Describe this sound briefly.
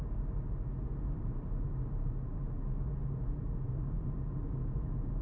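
A car driving.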